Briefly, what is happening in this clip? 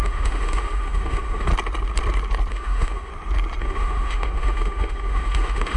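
Mountain bike descending a rocky singletrack: heavy wind buffeting on the camera microphone, with a constant rattle and many sharp clicks as the tyres and bike bounce over loose stones.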